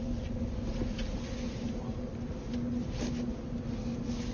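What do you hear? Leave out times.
Steady low rumble with a constant two-tone hum, and a few short, faint rustling noises.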